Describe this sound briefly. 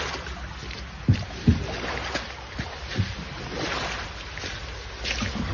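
A small boat being pushed along with a single long oar: water swishes around the blade and hull with each stroke, with a few short low thumps, over a low rumble of wind on the microphone.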